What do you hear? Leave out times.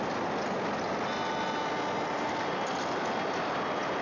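A bulk carrier's hull sliding down the launching ways.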